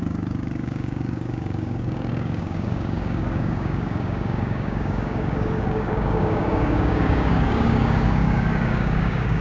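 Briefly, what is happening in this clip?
Jet engines of a Boeing 737 airliner running as it taxis.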